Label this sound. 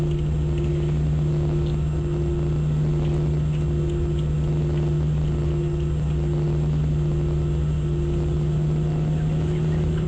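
jet engine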